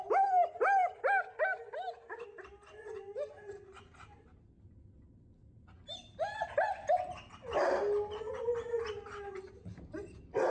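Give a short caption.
Dogs barking in short bursts.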